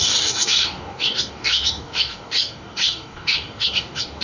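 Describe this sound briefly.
Barn swallow fledglings calling.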